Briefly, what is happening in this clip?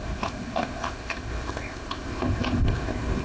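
A dog chewing and crunching maize kernels.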